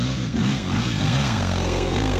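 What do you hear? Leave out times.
Dirt bike engine revving hard, its pitch rising and falling over and over as the throttle is worked on a climb.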